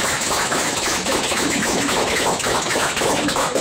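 Audience applauding, many hands clapping loudly and steadily.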